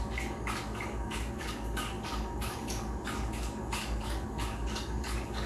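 A Pekingese lapping water from a metal bowl: a run of small wet laps, about three a second.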